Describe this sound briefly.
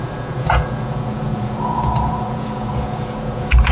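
A few sharp, separate clicks of a computer mouse and keyboard.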